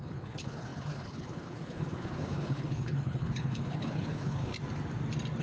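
A steady low engine hum, with a few light metallic clicks from a steel rod set against a truck wheel hub's lock nut.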